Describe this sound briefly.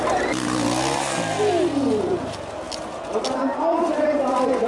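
Dirt bike engines revving hard on a steep hill climb, the pitch repeatedly rising and falling with the throttle.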